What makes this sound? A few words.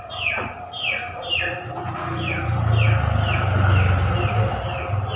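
bird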